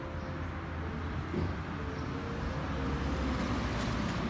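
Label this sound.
street traffic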